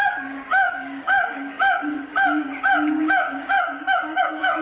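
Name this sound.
primate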